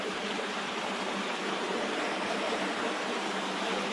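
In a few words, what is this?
flowing water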